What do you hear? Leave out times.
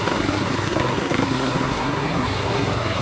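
Asphalt cutter's 390 cc, 13 HP single-cylinder four-stroke petrol engine running steadily at low throttle, just after being started on choke.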